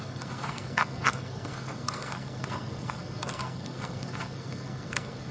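Silicone spatula pressing and scraping blended watermelon pulp against a stainless-steel mesh strainer to push the juice through and hold back the seeds: soft, irregular scrapes and clicks over a steady low hum.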